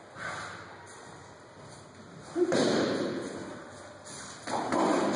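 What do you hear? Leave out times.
Gloved punches landing in a boxing sparring session.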